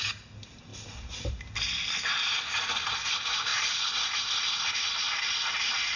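Aerosol carburetor cleaner sprayed through its extension straw into a pressure washer's unloader valve to clean it. There is a short spray at the start, then a steady hiss of about four seconds that cuts off near the end.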